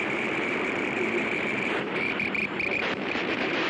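Dense, loud radio static and interference noise from an FM transmitter-and-receiver setup, with a high steady whine that cuts in and out in the second half.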